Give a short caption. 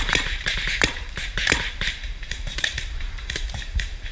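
Paintball markers firing on the field: sharp pops at irregular intervals, sometimes several in quick succession.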